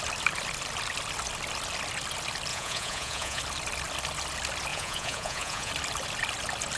Warren Landing Rd, Garrison, NY, USA - Small Stream of Water
Recording of a small stream of water next to the Constitution Marsh Audubon Center.
29 February, ~16:00